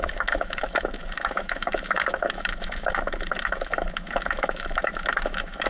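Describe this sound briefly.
Underwater reef ambience heard through the camera's housing: a dense, irregular crackle of sharp clicks over a steady watery hiss, the typical sound of snapping shrimp on a rocky reef.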